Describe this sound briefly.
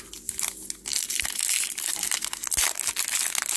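A foil trading-card pack wrapper being torn open and crinkled.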